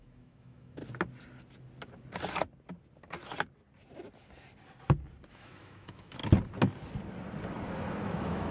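Car glove box lid shutting with a knock, followed by scattered clicks and knocks of hands and things moving about inside the car cabin. Near the end the car door opens and a steady hum from outside grows louder.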